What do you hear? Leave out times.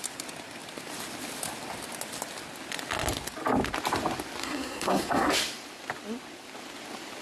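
Firewood being chopped.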